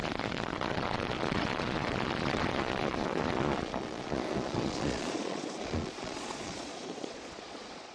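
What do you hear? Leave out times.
Snowboard sliding and scraping over groomed snow, with wind rushing over the microphone.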